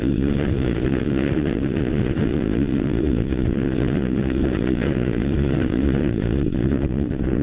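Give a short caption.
Motorcycle engine running steadily while riding along a rough dirt road.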